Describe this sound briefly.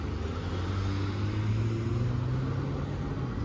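2009 NABI 40-LFW diesel-electric hybrid transit bus pulling away.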